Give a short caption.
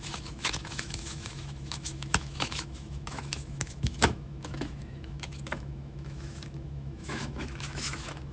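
Trading cards being gathered, squared into stacks and set down on a tabletop: faint scattered taps, clicks and light paper rustling.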